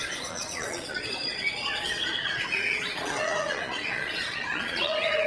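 Many young white-rumped shamas (murai batu) singing at once: a dense, unbroken chorus of overlapping whistled phrases, quick trills and chattering notes.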